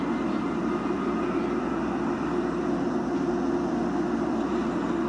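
Steady low rumbling background noise with no distinct events, typical of an outdoor urban location.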